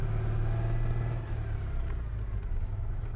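Citroën 2CV's air-cooled flat-twin engine running as the car drives along, its note easing off about halfway through.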